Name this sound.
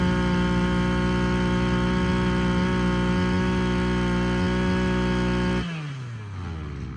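brush cutter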